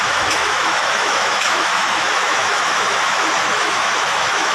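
Steady hiss of an electric fan running, with two faint clicks about half a second and one and a half seconds in.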